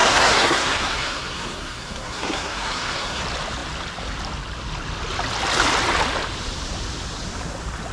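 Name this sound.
ocean waves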